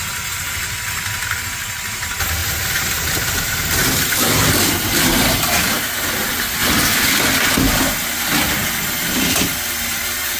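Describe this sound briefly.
A LEGO loop roller coaster model running: a faint steady mechanical hum.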